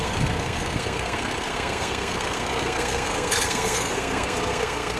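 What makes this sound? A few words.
tractor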